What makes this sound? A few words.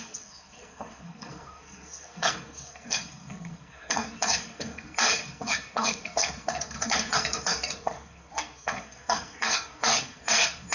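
wok spatula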